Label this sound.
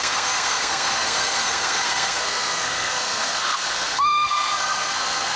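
steam locomotive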